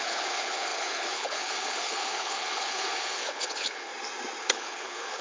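Small power drill running steadily as a tiny bit bores a screw hole into a die-cast metal car body, stopping about three and a half seconds in. Then a few light clicks and brushing as the shavings are swept away.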